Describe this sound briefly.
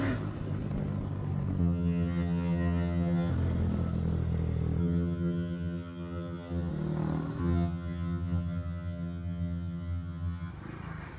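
Yamaha R15 V2's single-cylinder four-stroke engine pulling under way, its pitch rising and falling with the throttle and gear changes.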